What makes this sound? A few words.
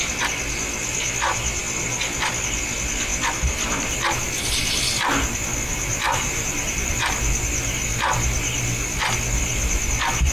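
clock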